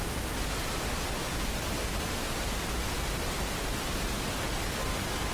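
Steady hiss of background noise with a low rumble underneath, with no distinct events.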